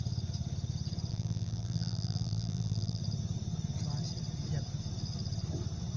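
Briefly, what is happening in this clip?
Forest insects singing steadily: one continuous high-pitched tone with a rhythmic pulsing chirp beneath it, over a low steady rumble.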